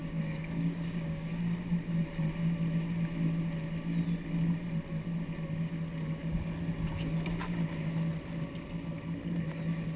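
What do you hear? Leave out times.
Yamaha WaveRunner jet ski engine running steadily at low speed, a constant even drone with water washing along the hull.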